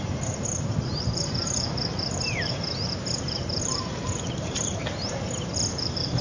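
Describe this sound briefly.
Insects chirping outdoors.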